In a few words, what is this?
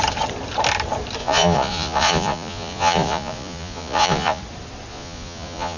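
hand tool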